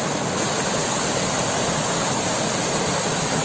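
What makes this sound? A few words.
river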